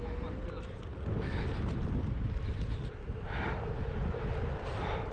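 The whine of a small electric motor rising in pitch as the ride picks up speed, then holding steady at cruising speed, under wind rush on the microphone and road rumble.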